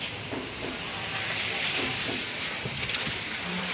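Double-deck facial tissue bundle packing machine running: a steady hiss with a few faint clicks.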